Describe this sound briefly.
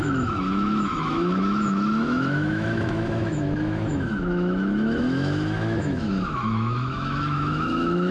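Twin-turbo 2JZ inline-six in a Nissan 240SX S13, heard from inside the cabin, revving up and down over and over as the car drifts, with the tyres squealing almost without a break.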